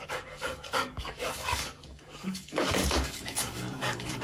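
Golden retriever panting in short, irregular breaths, loudest about three seconds in.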